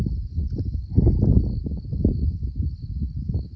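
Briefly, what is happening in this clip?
Steady road and wind noise of a car driving along a highway, heard from inside the car.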